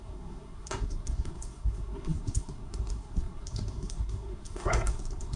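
Computer keyboard typing: irregular key clicks, a few at a time.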